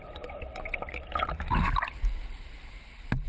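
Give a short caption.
River water gurgling and splashing right against a camera held at the surface of a rocky stream.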